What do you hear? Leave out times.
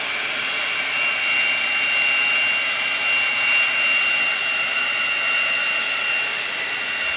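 Leaf blower running steadily: a continuous rushing of air with a high, steady whine.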